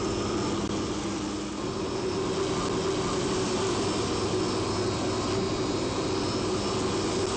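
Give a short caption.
CNC router spindle running at speed and milling foam.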